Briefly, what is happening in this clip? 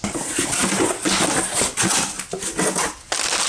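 Cardboard box being opened and its flaps handled with short scraping and rustling strokes.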